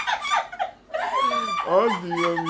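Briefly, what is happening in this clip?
A woman laughing in rapid, high-pitched squealing bursts, the pitch sliding up on many of them, an unusual laugh.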